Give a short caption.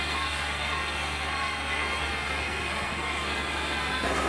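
Case IH Maxxum 140 tractor's six-cylinder diesel engine running steadily under load while pulling a drag harrow.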